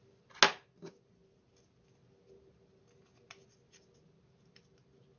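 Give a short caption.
Plastic and metal parts of a Bosch GWS 7-125 angle grinder handled and fitted together by hand: scattered sharp clicks and knocks.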